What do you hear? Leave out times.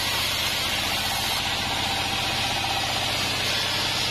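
Band sawmill running steadily while its blade rips lengthwise through a waru (sea hibiscus) log: a constant low machine hum under the even noise of the blade cutting.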